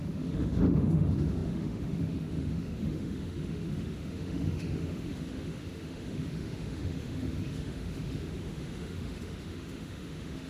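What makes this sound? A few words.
thunder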